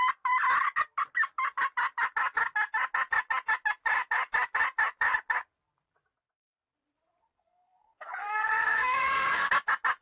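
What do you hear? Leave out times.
Red junglefowl hen cackling.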